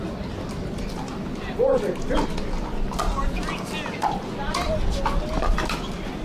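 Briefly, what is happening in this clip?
Pickleball rally.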